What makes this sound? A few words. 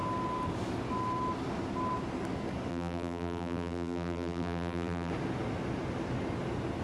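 jet airliner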